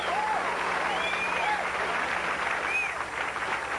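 Bowling-centre audience applauding a shot, a dense spell of clapping with a few high calls over it.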